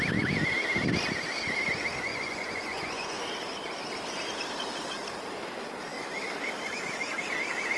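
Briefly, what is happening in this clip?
Quanum Skull Crusher RC monster truck's brushless electric motor and geartrain whining, the pitch rising and falling with the throttle and the sound fading and coming back as the truck drives off and returns.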